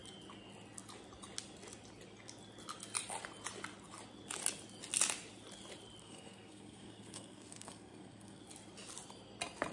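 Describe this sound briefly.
Close-up eating sounds.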